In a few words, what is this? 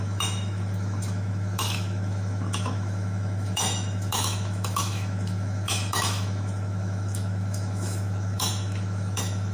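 spoon and plate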